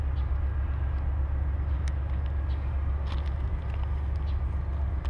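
Steady low rumble of two Amtrak P42DC diesel locomotives approaching from a distance, with a few faint clicks.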